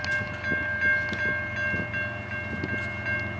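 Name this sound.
train horn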